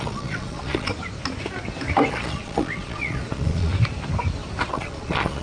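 Chickens clucking: many short calls, one after another, over a low, steady background noise.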